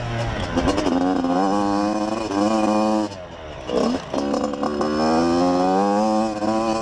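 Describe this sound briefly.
Yamaha YZ85 two-stroke dirt bike engine under way at speed, its pitch climbing and dropping several times as the throttle is worked.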